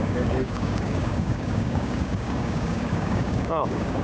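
Steady wind buffeting the microphone, with water noise from a boat out on open water.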